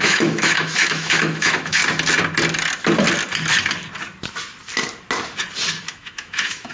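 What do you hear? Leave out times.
Ratchet wrench clicking rapidly while the bolts holding a washing-machine motor are unscrewed. It goes in two long runs of fast clicks with scattered clicks between and after.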